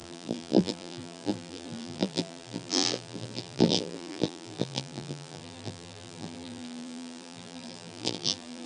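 Fingertips tapping an iPad touchscreen: scattered sharp taps, the loudest about a second in and near four seconds, with a short puff of hiss near three seconds, over a faint low hum.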